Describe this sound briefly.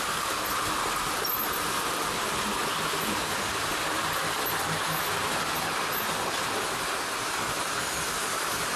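Model trains running on a layout.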